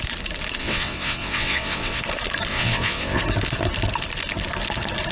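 Underwater sound picked up by a camera below the surface: a steady crackle of many scattered sharp clicks, with a few low thumps about three to four seconds in.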